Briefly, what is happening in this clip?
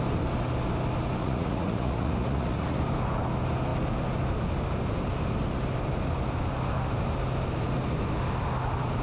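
Honda Rebel 500's parallel-twin engine running at a steady cruise, a low even hum under wind and road noise.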